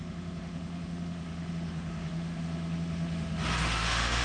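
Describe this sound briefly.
Off-road Toyota 4x4's engine revving up and down repeatedly as it crawls over boulders, the pitch climbing and dropping several times.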